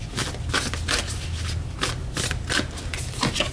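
Oracle cards being shuffled and handled: an irregular run of quick flicks and taps.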